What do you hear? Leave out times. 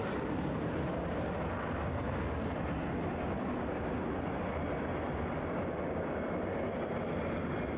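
Lockheed Martin F-35A Lightning II jet noise as it flies a low approach past and goes around.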